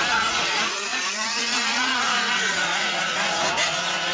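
Small two-stroke gas engines of several 1/5-scale RC trucks revving up and down together, their pitch rising and falling with the throttle.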